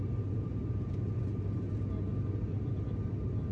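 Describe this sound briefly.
Steady drone of a turboprop airliner's engines and propellers heard inside the passenger cabin, a deep even rumble with a faint thin whine above it.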